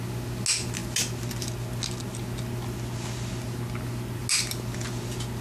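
A few sharp metallic clicks of pliers working a small brass plug terminal, the loudest about half a second in and again later on, with fainter ticks between.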